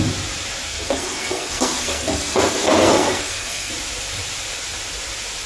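Kitchen containers and jars being handled: a series of short knocks and clatters as they are picked up, moved and set down, the loudest about three seconds in.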